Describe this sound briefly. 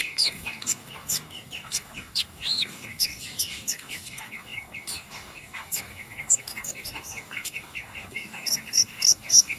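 Orange-headed thrush (kemade) singing: a busy run of short, high, sharp chirps and whistles, over a buzzy trill that comes and goes in stretches.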